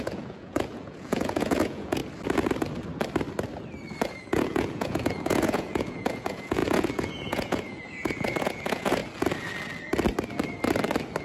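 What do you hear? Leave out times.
Many fireworks and firecrackers going off at once, a dense, unbroken run of cracks and bangs.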